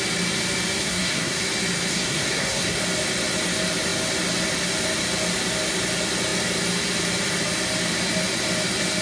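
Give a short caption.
Mytee portable carpet extractor's vacuum motors running steadily while a Trex rotary extraction wand spins and extracts on the carpet: an even rushing hum with a few constant tones that does not change.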